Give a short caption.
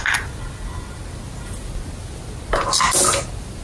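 Scattered clicks, taps and brief rustles of hands handling small plastic toy figures and a little plastic cup of glitter, with quiet gaps between.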